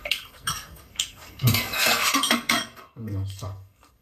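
Metal spoons and chopsticks clinking and scraping against metal bowls and a metal serving tray during a meal, in a run of short clicks that gets busier around the middle. Near the end a person hums a low 'mmm'.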